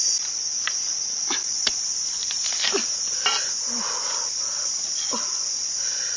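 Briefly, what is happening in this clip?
A steady, high-pitched insect drone from the forest.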